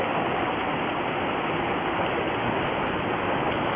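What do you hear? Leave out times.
Steady rush of water released through Kaw Dam's open spillway gates, churning as whitewater in the river below.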